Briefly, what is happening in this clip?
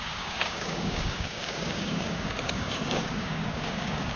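Wind buffeting the microphone over the steady rush of water pouring over a spillway, with a few light clicks and rustles of gear being handled in a plastic crate.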